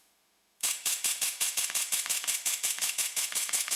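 Cybergun FNX-45 Tactical gas blowback airsoft pistol fired in rapid succession, starting about a second in: a fast, even string of sharp shots at about seven a second, each with the slide cycling. The pistol is on its second magazine from the first gas fill, and the shots keep an even rate and strength, showing very little gas cooldown.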